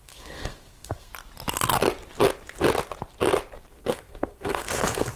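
A person chewing a crunchy macaroni-shaped Bisli snack: a run of crisp crunches, about two a second, starting around one and a half seconds in.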